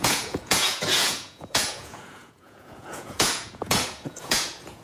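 Metal sword blades clashing in a mock sword fight, a series of sharp clangs with short ringing tails and a pause of about a second midway.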